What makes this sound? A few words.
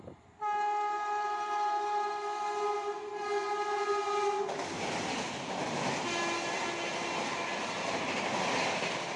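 passenger train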